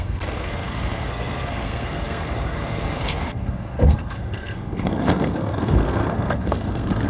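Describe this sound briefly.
Steady low rumble of parking-lot surroundings.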